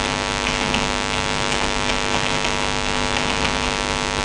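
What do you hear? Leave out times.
Steady electrical mains hum on the recording, made of many evenly spaced tones.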